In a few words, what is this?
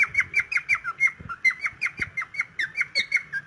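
cockatiel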